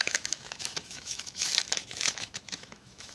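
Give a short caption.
A sticker-pack wrapper torn open and crinkled by hand.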